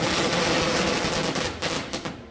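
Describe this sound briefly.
A string of firecrackers going off in a dense, continuous crackle of rapid bangs.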